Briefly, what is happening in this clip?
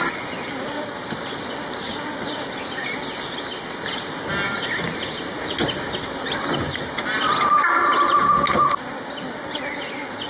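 Loud, honking animal calls ring out through the forest several times at irregular intervals, each a short pitched call.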